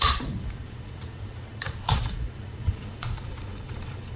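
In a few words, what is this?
keyboard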